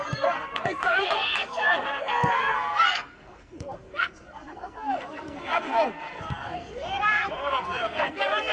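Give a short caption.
Many voices calling and shouting over one another around a youth football pitch.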